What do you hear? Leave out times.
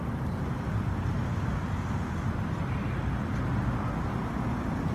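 Steady low rumbling outdoor noise with no distinct events.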